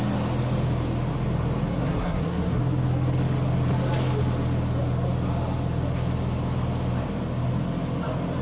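A steady low mechanical hum that drops away near the end. About three and a half seconds in, a Rolls-Royce Cullinan's door is unlatched and swung open with a faint click.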